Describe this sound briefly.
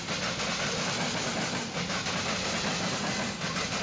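Freight train's tank cars and boxcars rolling past on steel wheels: a steady, loud noise of wheels on rail.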